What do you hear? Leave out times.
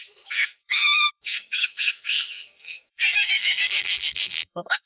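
Monkeys calling: a string of high-pitched squeals and shrieks.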